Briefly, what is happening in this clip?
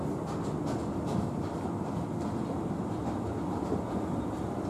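Steady mechanical rumble inside an airport jet bridge.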